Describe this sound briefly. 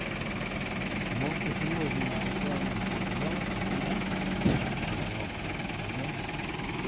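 Truck engine idling steadily.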